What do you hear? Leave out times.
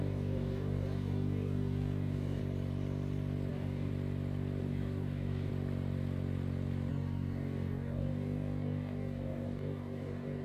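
Side-by-side UTV engine running loud and steady at nearly constant revs, its tires spinning and throwing mud while the machine sits stuck in the mud pit.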